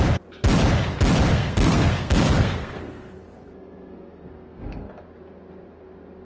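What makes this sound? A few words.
gunshot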